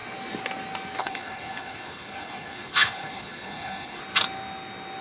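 Short hisses of air from an aircraft tire's valve stem as a pressure gauge is pressed on during a tire pressure check: one about three seconds in, then two quicker ones a little over a second later, after a few faint clicks.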